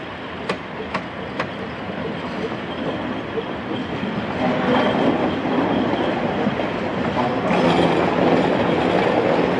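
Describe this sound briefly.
Train rolling on rails, its wheels clattering.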